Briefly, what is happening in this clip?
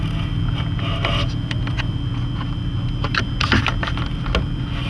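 Small terrier gnawing on a flat chew, making scattered sharp clicks and short crunches of teeth on the chew.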